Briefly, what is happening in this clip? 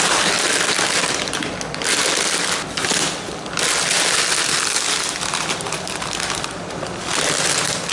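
Plastic grocery packets crinkling and rustling as they are picked up and handled, loud and uneven, coming and going in fits.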